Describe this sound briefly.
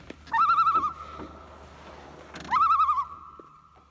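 Common loon calling.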